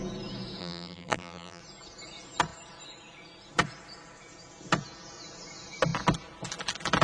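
Axe chopping into a pine trunk: four sharp blows a little over a second apart, then a quick run of cracks and snaps of splintering wood from about six seconds in.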